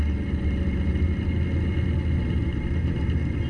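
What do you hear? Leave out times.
Motorcycle engine running under way with wind rushing over the microphone.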